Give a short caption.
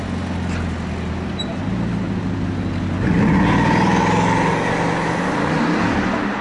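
Bugatti Chiron Super Sport's quad-turbocharged 8.0-litre W16 engine running at low speed in traffic.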